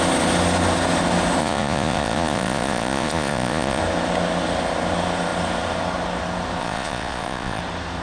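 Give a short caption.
Great Western Railway diesel passenger train pulling away, its engines giving a steady low drone with wheel and rail noise that fade gradually as it recedes.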